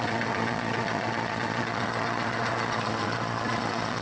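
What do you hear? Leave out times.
Small metal lathe running steadily with its four-jaw chuck spinning, a single-point tool cutting an internal Acme thread in a bevel gear's bore with light passes.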